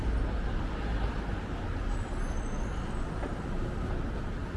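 City street traffic: a steady rumble of car engines and tyres passing.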